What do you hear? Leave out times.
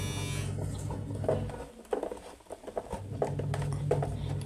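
Powered screwdriver running as it drives the screws holding a woofer into a subwoofer cabinet.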